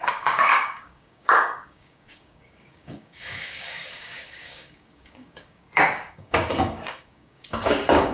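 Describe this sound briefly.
Clatter and knocks of the air fryer basket and pastries being handled.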